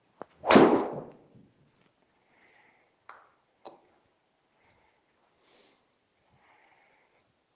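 A driver striking a golf ball off a tee: one loud, sharp crack about half a second in that rings briefly in the small room. Two quieter clicks follow a few seconds later.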